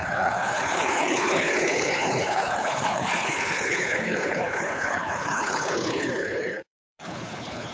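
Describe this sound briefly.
A convoy of Trakstar tractors driving past one after another.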